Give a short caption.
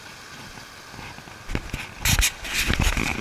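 Small waves washing against jetty rocks, a faint steady wash.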